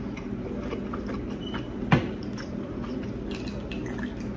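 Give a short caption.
Close chewing and wet mouth clicks of someone eating buttered lobster tail meat.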